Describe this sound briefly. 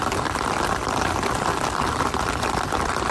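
A steady watery rushing noise.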